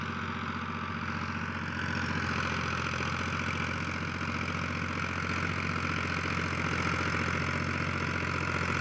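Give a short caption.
New Holland Al-Ghazi tractor's diesel engine running steadily under load while driving a rotavator through dry soil, growing gradually louder as the tractor comes close.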